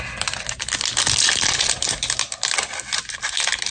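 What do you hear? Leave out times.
Foil wrapper of a Magic: The Gathering collector booster pack crinkling and tearing as fingers pick it open at the top corner after its pull tab fails: a run of small crackles with a couple of longer tearing rasps.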